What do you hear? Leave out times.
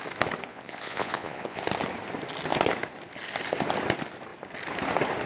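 Fireworks and firecrackers going off: a dense run of crackles, pops and bangs.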